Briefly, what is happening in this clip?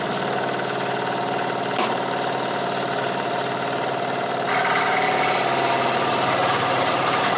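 Scroll saw running steadily as a piece of wood is fed into the blade, its loudness rising and falling with the cut.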